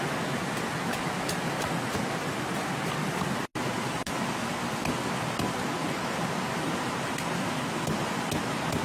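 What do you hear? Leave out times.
Large knife blade cutting and peeling a taro corm: sharp clicks and knocks at irregular intervals as the blade strikes and slices the firm flesh, over a steady rushing hiss.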